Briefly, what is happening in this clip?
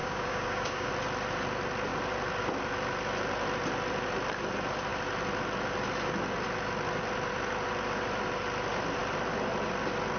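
Tractor-driven Tajfun firewood processor running steadily, engine and drive holding one steady hum, with a few faint knocks of wood.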